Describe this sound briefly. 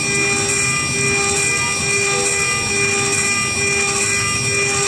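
Micro CNC mill's spindle and end mill cutting aluminium: a steady high whine of several tones over the even noise of the cut.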